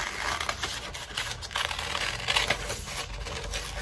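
Scissors cutting through two layers of paper held together, a magazine page and a thin computer-paper template, with faint irregular snips and paper rustling as the sheets are turned.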